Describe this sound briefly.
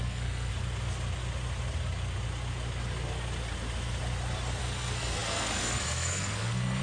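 Supercar engines one after another.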